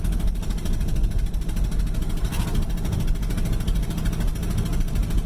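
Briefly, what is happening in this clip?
VW Mk6 TDI common-rail four-cylinder diesel driving along on three cylinders, heard from inside the cabin. Cylinder four has its glow plug blown out of the head, so the open glow plug hole makes a fast, even, very loud pulsing over the engine note. The speaker calls it ridiculously loud.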